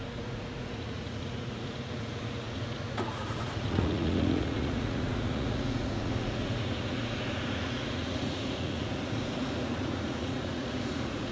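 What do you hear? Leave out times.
Boeing 777 jet engines running at low thrust as the airliner rolls slowly along the runway.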